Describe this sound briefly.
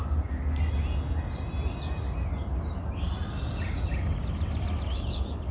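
Goats bleating now and then, about half a dozen separate calls.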